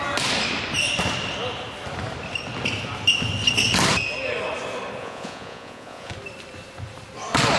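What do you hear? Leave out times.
Volleyball rally in a gym hall: the ball is struck sharply several times.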